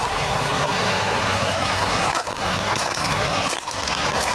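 Footsteps crunching on loose gravel, over a steady low hum.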